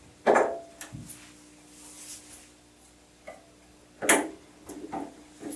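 Grooming scissors snipping the hair around a dog's foot: a few separate sharp snips, the loudest about half a second in and again about four seconds in, with fainter snips between.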